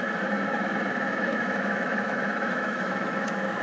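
Rostock delta 3D printer running mid-print: a steady mechanical hum and whine from its stepper motors driving the carriages.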